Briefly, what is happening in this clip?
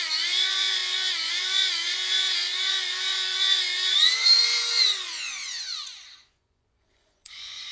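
Dremel rotary tool with a small wire brush running at high speed, whining as it scrubs rust out of the balancing holes drilled in a rusty tractor flywheel; its pitch dips again and again as the brush is pressed into the holes.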